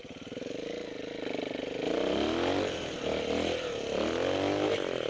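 Trials motorcycle engine revving in repeated rises and falls of pitch, getting louder about one and a half seconds in.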